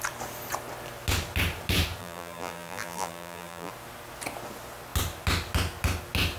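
A fist knocking on a room floor, three knocks about a second in and then five more about five seconds in. The knocking signals the kitchen to bring the snakehead porridge.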